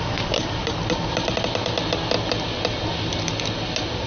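Campfire crackling: a run of sharp, irregular pops and clicks, thickest in the first three seconds and then thinning out.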